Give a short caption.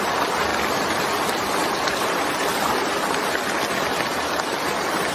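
Steady rain falling onto a wet surface, a dense, even hiss that holds unchanged throughout.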